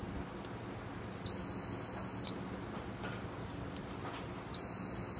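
Multimeter continuity buzzer beeping twice, a steady high beep of about a second each time, as the probes are held across a microwave oven door switch's terminals; the beep signals the switch contacts are closed and conducting. A faint small click comes shortly before each beep.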